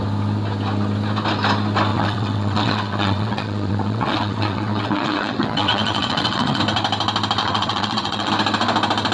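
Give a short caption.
Hydraulic rock breaker on an excavator hammering rock with rapid repeated blows, over the steady low drone of diesel engines.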